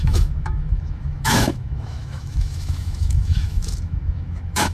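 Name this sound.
knocks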